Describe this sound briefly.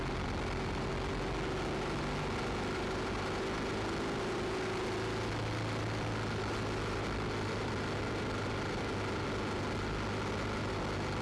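Royal Enfield Bullet motorcycle's single-cylinder engine running on the move, under a loud, even rush of wind noise.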